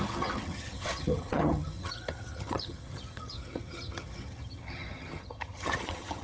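Kitchen handling sounds. A sharp wooden thunk comes about a second in. Then a paper flour bag rustles as it is opened, and flour is poured into a wooden bowl near the end.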